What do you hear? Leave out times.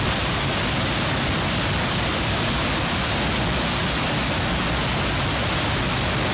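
Large waterfall: a loud, steady rush of falling water, an even hiss that spreads from deep rumble to high pitches and does not change.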